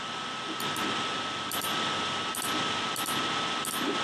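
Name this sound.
computer mouse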